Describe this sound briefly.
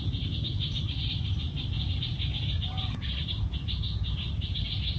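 Steady, unbroken high-pitched insect chorus in forest, over a constant low rumble, with a few brief high chirps.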